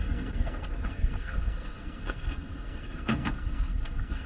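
Cast-iron taiyaki irons being handled on a food-truck griddle: one sharp metal clack about three seconds in and a few lighter clinks, over a steady low rumble.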